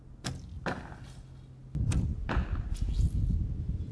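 Wooden recurve bow shot: a sharp snap of the released bowstring about half a second in, and the knock of the arrow striking the target a moment later. Two more sharp knocks follow just after two seconds in, over a low background rumble.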